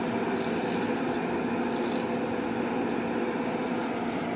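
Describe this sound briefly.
Freight train of lorry semi-trailer wagons, hauled by an ÖBB Taurus electric locomotive, rolling steadily past with a constant low hum.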